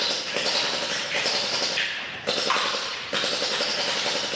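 Electric Uzi-style gel blaster firing on full auto in several bursts with short breaks, its motor and gearbox rattling fast as it shoots gel balls, with their hits tapping on a metal target plate.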